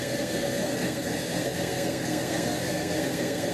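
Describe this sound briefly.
Ford Mustang GT's 4.6-litre three-valve V8, fitted with aftermarket camshafts, idling steadily on its first start since the cam install.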